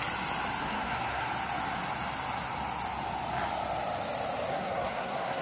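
Steady rushing of a creek's water over the rocks of a small waterfall, an even noise that holds without change.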